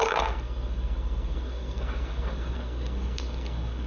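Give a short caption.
Silicone spatula scraping and tapping a glass mixing bowl of cheesecake batter.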